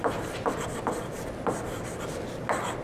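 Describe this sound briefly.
Chalk writing on a blackboard: a string of irregular sharp taps and short scrapes as letters are written.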